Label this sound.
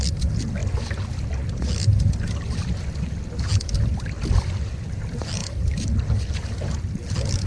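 canoe paddle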